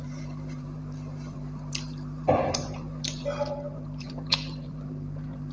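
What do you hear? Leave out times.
Hand-eating sounds of pakhala, wet water-soaked rice squished and mixed by the fingers, with chewing and small mouth clicks.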